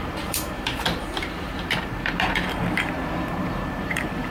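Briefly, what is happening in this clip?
Sharp plastic clicks and knocks from handling a car phone mount's spring-loaded plastic cradle and suction-cup arm and setting them down on a hard desk.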